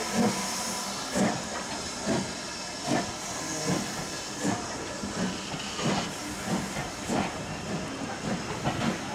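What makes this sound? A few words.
steam train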